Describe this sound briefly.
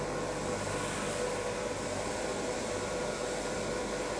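Bag filling-and-stitching packing machine running with a steady mechanical drone and hum.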